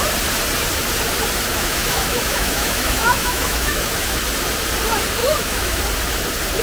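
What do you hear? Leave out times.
A cascade fountain's water pouring down a granite wall and splashing into the channel below: a steady, even rush of falling water.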